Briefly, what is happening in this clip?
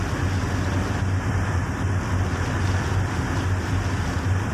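Boat engine running steadily with a low drone, under a constant rush of wind and water noise.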